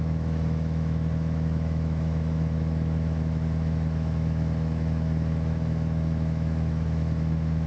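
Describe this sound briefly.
Piper Cherokee Six's six-cylinder Lycoming engine and propeller droning steadily at climb power after takeoff, heard from inside the cabin.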